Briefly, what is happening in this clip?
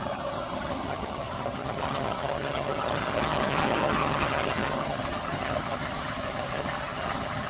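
Tubewell pump discharging.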